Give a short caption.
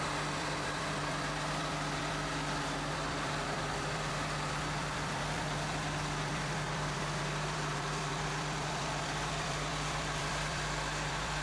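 Case IH 6088 combine's 8.3-litre six-cylinder diesel engine running steadily, a constant low hum with no change in speed.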